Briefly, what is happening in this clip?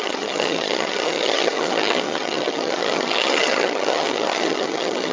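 Heritage diesel locomotive working hard under load at the head of a moving train, heard from an open coach window: a steady engine drone mixed with running noise from the moving train.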